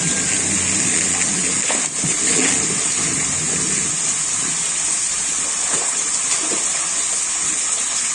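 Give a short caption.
Steady rushing of water in a tiled fish tank, with a few brief sharp sounds along the way.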